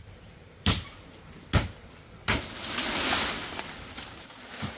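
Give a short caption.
A few faint taps.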